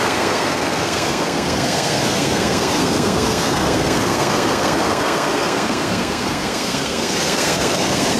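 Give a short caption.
Gulf of Mexico surf breaking on a sandy beach.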